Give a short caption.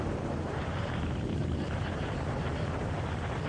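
Speedboat running fast over the water: a steady engine drone under rushing wind and water noise, with wind buffeting the microphone.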